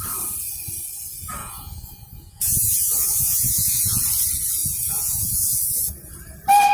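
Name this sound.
steam locomotive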